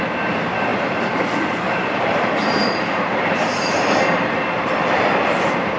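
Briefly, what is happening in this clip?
Intermodal freight train cars rolling past: steady noise of steel wheels on rail, with a high, steady wheel squeal over it and scattered sharp clicks and clanks from the wheels and couplings.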